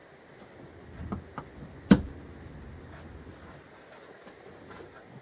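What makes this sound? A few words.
engine parts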